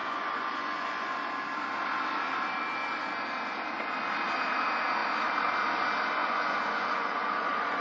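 Small gas turbine engine of a radio-controlled helicopter in flight: a steady high whine over a rushing hiss, getting slightly louder about halfway through.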